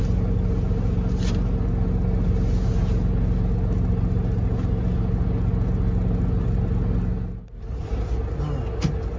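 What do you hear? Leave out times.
Semi-truck auxiliary power unit (APU) running as a steady low drone under the truck's idle.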